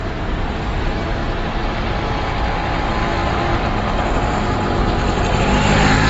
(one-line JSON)
{"title": "精忠新村, East Dist., Hsinchu City - in the old community alley", "date": "2017-10-06 18:00:00", "description": "Has been removed in the old community alley, traffic sound, The school bells, Binaural recordings, Sony PCM D100+ Soundman OKM II", "latitude": "24.80", "longitude": "120.99", "altitude": "56", "timezone": "Asia/Taipei"}